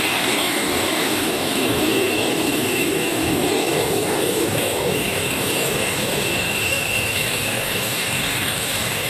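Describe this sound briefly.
ATR 72-600's Pratt & Whitney PW127 turboprop engines and propellers running on the ground during an automatic takeoff power control system (ATPCS) test.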